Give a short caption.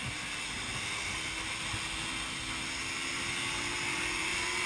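Suzuki SV650's V-twin engine on the move at track speed.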